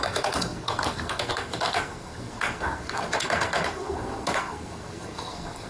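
Typing on a computer keyboard: quick runs of keystrokes that stop about four and a half seconds in.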